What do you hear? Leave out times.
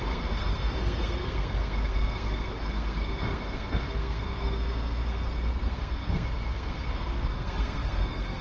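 Metro train running.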